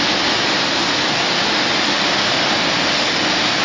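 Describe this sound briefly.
Compressed-air paint spray gun hissing as it sprays paint onto a car.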